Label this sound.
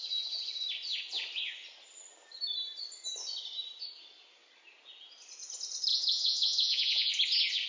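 songbird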